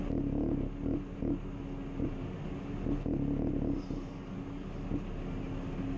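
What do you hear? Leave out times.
Valtra tractor's diesel engine running steadily, heard from inside the cab.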